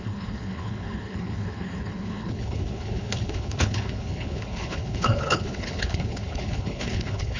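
Steady low mechanical hum, like a kitchen appliance running. After a cut about two seconds in come light clicks and clinks of kitchen handling, including a spoon ringing twice against a ceramic bowl of corn around the middle.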